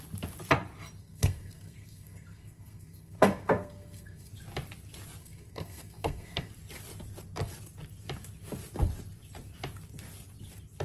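Soft bread dough enriched with butter and shortening being kneaded by hand, making many short sticky clicks, with a few louder knocks as it is lifted from a glass bowl and pressed on a board.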